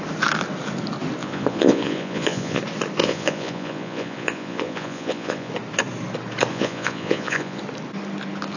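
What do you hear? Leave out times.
Close-miked chewing of a Fruit Loops–topped mini donut: irregular wet mouth clicks and soft crunches.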